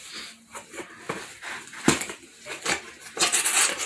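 Bubble wrap and plastic packaging rustling and crinkling as a boxed Funko Pop is unwrapped by hand, with scattered clicks and a sharp tap about two seconds in, and a louder crinkling rustle near the end.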